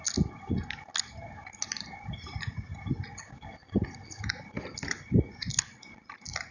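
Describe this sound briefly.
Wet chewing and lip-smacking of someone eating.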